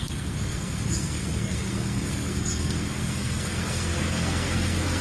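Low, steady drone of a motor vehicle's engine running, growing louder about four seconds in, with a few faint high chirps above it.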